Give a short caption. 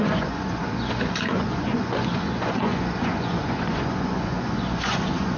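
Wooden sewing machine cabinets knocking and bumping as they are lifted, carried and set down: about six separate sharp knocks at uneven spacing.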